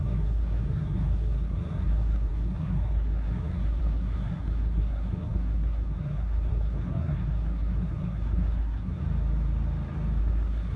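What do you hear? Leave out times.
The small passenger ferry Funauki-maru's engine running steadily underway.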